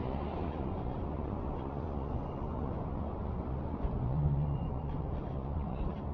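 Street traffic rumbling steadily, with a vehicle engine's low drone swelling about four seconds in and fading again a little over a second later.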